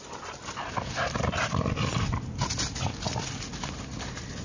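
A dog panting, with many short crunching steps on loose gravel.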